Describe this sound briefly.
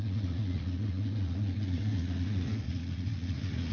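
Several muscle-car and drag-car engines idling and being revved.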